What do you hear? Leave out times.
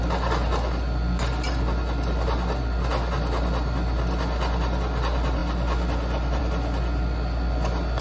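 Hand tools working wood on a dovetail joint.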